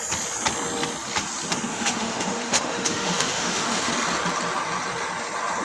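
Model freight train running past on its track, its wheels clicking over the rail joints about three times a second for the first few seconds, over a steady running noise that carries on after the clicks stop.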